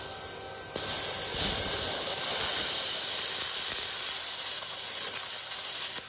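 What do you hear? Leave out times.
Handheld plasma cutter cutting an old steel disc: a loud steady hiss in four runs that start and stop abruptly, with quieter pauses between as the torch is moved.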